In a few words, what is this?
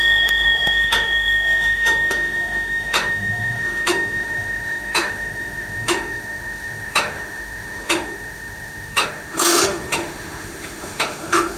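clock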